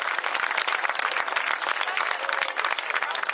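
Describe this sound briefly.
Crowd applauding steadily.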